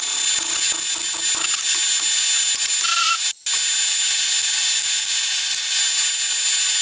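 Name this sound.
air tool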